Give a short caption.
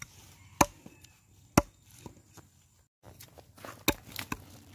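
Small hatchet chopping into the inside of a log as it is hollowed into a wooden mortar.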